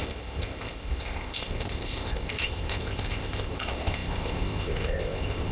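Close chewing and eating sounds of people eating rice and fish with their fingers, with scattered sharp mouth clicks over a low steady hum.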